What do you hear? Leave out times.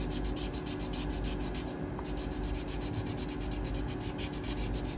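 Coloured pencil rubbing and scratching on paper in rapid back-and-forth shading strokes, steady throughout.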